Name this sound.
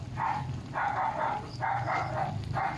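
animal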